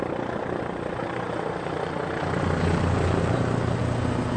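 Air ambulance helicopter flying low overhead, its rotor beating rapidly. It gets louder from about two and a half seconds in.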